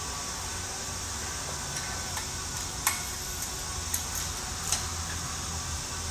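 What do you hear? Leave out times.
Scattered light metallic clinks and taps of hand tools against engine parts, a few at a time, over a steady shop hiss and low hum.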